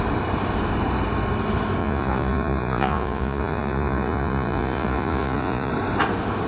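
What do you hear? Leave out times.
Hitachi Zaxis 200 excavator's diesel engine running steadily under digging load, with a few sharp clanks scattered through it.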